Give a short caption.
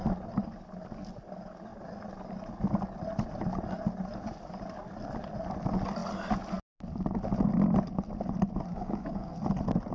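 Mountain bike riding down a rough dirt trail, heard from a camera on the bike or rider: continuous tyre and trail noise with wind on the microphone, and frequent knocks and rattles from the bike going over stones and roots.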